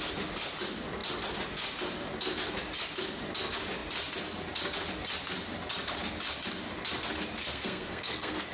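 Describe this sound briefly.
Automatic blind (pop) rivet making machine, a cold-heading forging machine, running and heading rivet parts from coiled wire. It makes a rapid, even rhythm of sharp metallic strikes and clatter.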